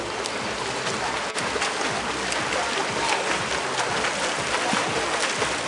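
Swimmers splashing through the water at freestyle, a steady wash of small splashes and slaps of water.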